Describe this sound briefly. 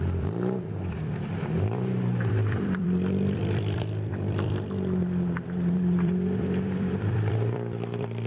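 A vintage car's engine revving hard as the car pulls away and manoeuvres. The revs rise and fall repeatedly, with the engine note dropping sharply several times.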